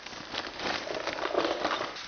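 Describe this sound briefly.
Rummaging for keys: rustling, keys jangling and scattered small clicks, with a few sharper knocks.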